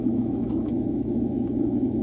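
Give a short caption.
A handful of light, separate clicks and taps from a small screwdriver and laptop parts being handled while an M.2 SSD is fitted into an opened laptop, over a steady low hum.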